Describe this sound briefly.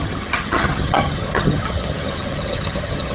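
Tea-making sounds: hot water running from a samovar's tap into a porcelain teapot, with sharp clinks of china and utensils before and after the pour.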